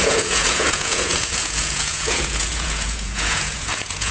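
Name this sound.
sizzling ghee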